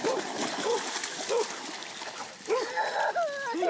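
A dog splashing through shallow lake water, with a few short barks about every half second; a voice-like call near the end.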